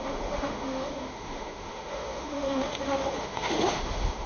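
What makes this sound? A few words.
insect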